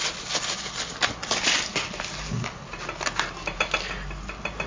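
Barbecue rub shaken from a foil pouch over tofu slices on a wooden cutting board: faint crinkling of the pouch and light pattering and ticking as the granules fall and hands work the seasoning in.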